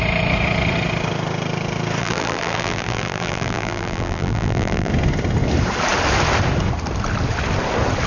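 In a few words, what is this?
outboard motor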